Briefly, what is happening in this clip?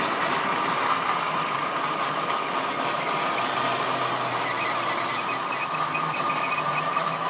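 Tri-ang OO-gauge model train running on its track: the locomotive's electric motor whines steadily over the sound of the wheels running on the rails.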